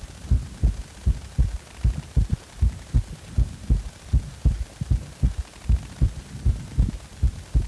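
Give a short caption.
Heartbeat: steady, regular low-pitched thumps, each beat made of three sounds in place of the usual two.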